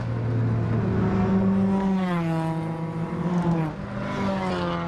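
Engines of several club race cars running along the start-finish straight. One car goes past about one and a half seconds in, its engine note falling as it passes, and another engine rises in pitch near the end.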